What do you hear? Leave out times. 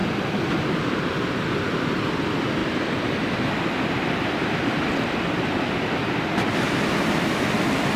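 Steady, even rushing of flowing water from a mountain stream, unbroken and constant in level.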